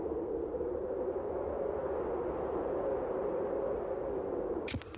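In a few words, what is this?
ambience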